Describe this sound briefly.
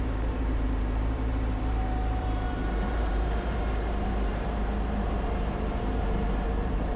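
John Deere X729 compact tractor's three-cylinder diesel engine running steadily, heard from inside its enclosed cab.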